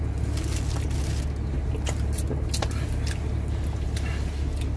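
Steady low hum of a car cabin with the engine running, with scattered small clicks throughout.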